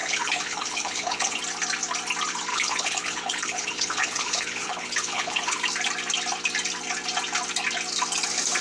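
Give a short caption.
Aquarium water trickling and dripping, with fine bubbling over a steady low hum.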